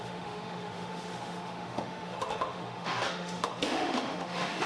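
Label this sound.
eggs cracking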